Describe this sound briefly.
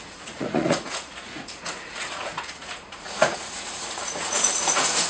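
A cardboard cereal box and its plastic liner rustling and crinkling as the box is handled and tipped.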